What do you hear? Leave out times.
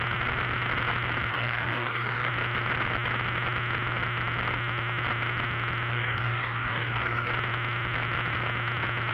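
Steady loud rush of wind and road noise on the microphone of a moving vehicle, with a steady low engine hum underneath.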